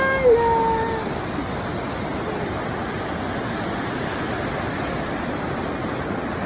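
A toddler's high-pitched squeal, about a second long, near the start, rising, holding and then falling away. Under it the steady rush of surf breaking on the beach.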